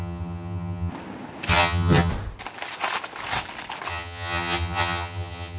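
A sharp knock and then a heavy thud about one and a half seconds in, followed by softer scuffling, shuffling and knocks for a few seconds.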